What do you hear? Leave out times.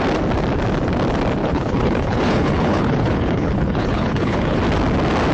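Loud, steady wind rush buffeting the phone's microphone inside a car moving at speed, mixed with road noise.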